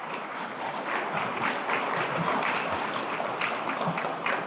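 Audience applauding, a dense patter of claps that swells and then dies away near the end.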